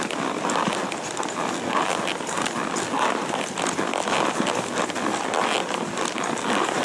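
Horse hooves falling on a sandy dirt trail: a steady run of faint footfalls.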